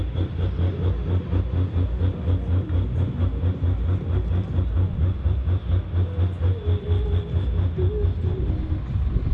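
Fendt Favorit 926 tractor's diesel engine running at low speed with a deep, evenly pulsing exhaust note as it drives off, a thin high whine riding above it.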